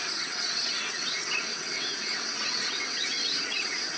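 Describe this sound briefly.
Chorus of insects: a continuous high, shrill buzz that weakens and strengthens a few times, over a pulsing chirping trill, with scattered short bird chirps.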